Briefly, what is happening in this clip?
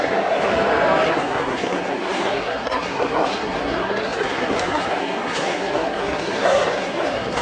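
Sports hall ambience during a break in play: a steady murmur of voices with scattered sharp knocks and taps throughout.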